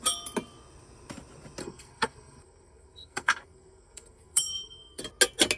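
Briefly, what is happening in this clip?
Scattered clicks, taps and knocks of small objects being handled.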